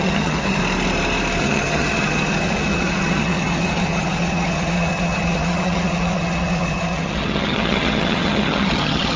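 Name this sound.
diesel engine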